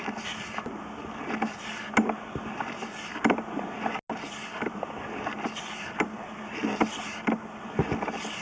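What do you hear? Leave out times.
Sewer inspection camera's push cable being pulled back out of the drain line.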